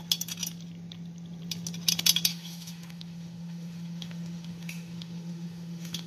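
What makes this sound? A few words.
tongs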